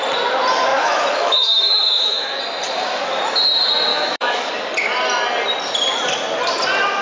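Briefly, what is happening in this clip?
Basketball game sounds in a large, echoing gym: a ball dribbling on the hardwood floor amid shouting and chatter from players and people along the sidelines.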